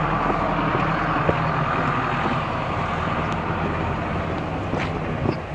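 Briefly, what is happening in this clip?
Engine of a Jinli tracked machine running steadily.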